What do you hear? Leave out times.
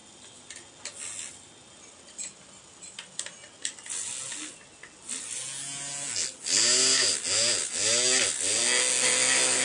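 Small electric motor of a homemade micro circular saw made from a toy jigsaw, switched on in short bursts. Its whine rises and falls as it spins up and down.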